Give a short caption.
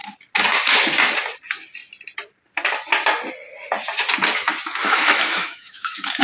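Irregular rustling and crinkling of a paper sheet, mixed with light clicks and knocks of plastic printer panels being handled, in uneven bursts with short pauses.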